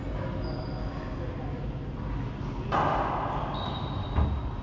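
A racquetball bounced once on the hardwood floor of an enclosed court, a short hollow thump about four and a half seconds in, over a steady low room hum. A sharper echoing sound comes about three seconds in.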